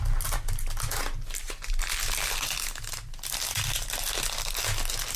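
Foil wrapper of a Magic: The Gathering set booster pack crinkling and tearing as it is handled and ripped open by hand, a dense run of quick crackles starting about half a second in.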